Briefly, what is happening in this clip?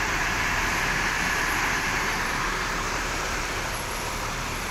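Rear-mounted diesel engine of an intercity bus idling steadily with its engine bay open, running slightly rough ('pincang', limping), which the crew put down to dirty or mixed diesel fuel.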